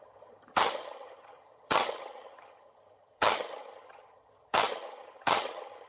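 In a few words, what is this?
pistol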